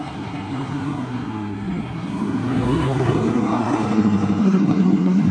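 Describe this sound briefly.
Hillclimb race car engine accelerating hard, its pitch rising and falling again and again through gear changes.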